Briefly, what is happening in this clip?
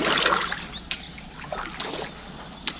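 Kayak paddle working calm water: irregular sloshing splashes and water trickling and dripping off the blade.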